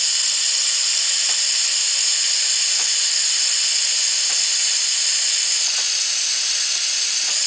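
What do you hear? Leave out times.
Mechanical spring coiler and automated spring grinding line running: a steady hiss with high whining tones.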